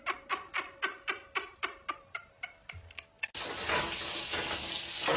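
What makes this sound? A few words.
marching; frying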